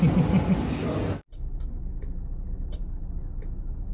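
A young girl laughing in quick pulses for about a second; the sound cuts off suddenly and gives way to a steady low hum with a few faint ticks.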